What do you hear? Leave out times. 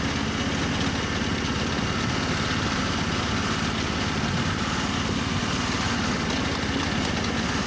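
The small engine of a 7¼-inch gauge BR Class 03 outline model locomotive running steadily while the loco is under way.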